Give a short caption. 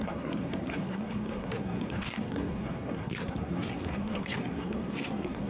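Close-miked eating of paneer in curry gravy and puri: wet chewing, biting and lip smacks, with frequent sharp mouth clicks at an irregular pace. A steady low hum runs underneath.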